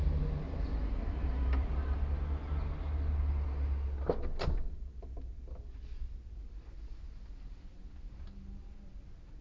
Hotel International, Zagreb
draught in the corridor 9thfloor and the sound from the open window
City of Zagreb, Croatia, 9 June